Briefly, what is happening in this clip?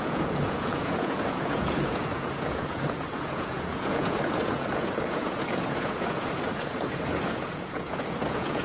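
Steady rain falling, a dense patter of drops.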